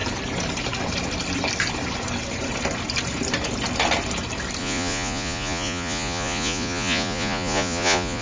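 Water trickling and bubbling steadily in a turtle tank, with a few brief sharp drips or ticks.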